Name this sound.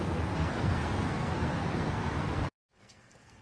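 rain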